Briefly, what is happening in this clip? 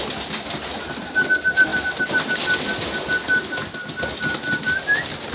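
Racing pigeons cooing and pecking at grain on a concrete floor, with many short beak clicks.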